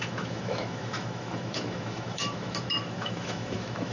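A spoon clinking against a ceramic soup bowl: a few short, sharp clinks between about one and a half and three seconds in, the loudest with a brief ring, as soup is scooped out of the bowl.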